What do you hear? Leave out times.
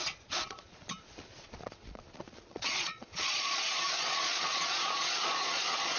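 Cordless drill turning an 8-inch StrikeMaster hand ice auger through a frozen pond by way of an adapter. A few short bursts come first.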